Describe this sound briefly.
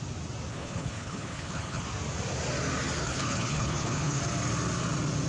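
A motor vehicle passing.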